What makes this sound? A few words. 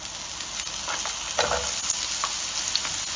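frying onions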